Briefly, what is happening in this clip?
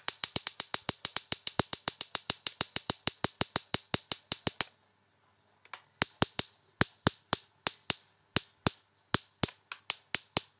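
Electric mosquito racket's high voltage arcing across a small gap at a CRT picture tube's socket pins.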